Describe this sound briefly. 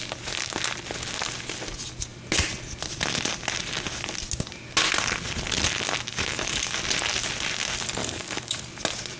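Hands crushing and crumbling cleaner-soaked chalk chunks coated in green powder.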